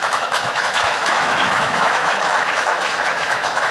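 Audience applauding: many hands clapping in a steady, fairly faint patter.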